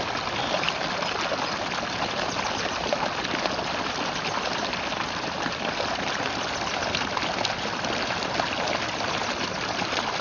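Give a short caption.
Steady rush of running water, with a few short sharp clicks scattered through it.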